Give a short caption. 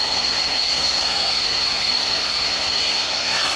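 A steady high-pitched insect whine over a faint outdoor hiss.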